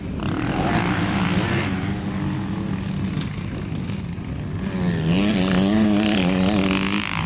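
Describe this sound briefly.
Motocross bike engine revving up and easing off over and over as it rides the track, its pitch rising and falling.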